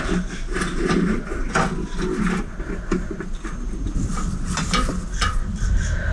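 Horizontal window blinds being opened: the slats rattle and click as they tilt, with a few sharper clicks about one and a half seconds in and again around four and a half seconds in.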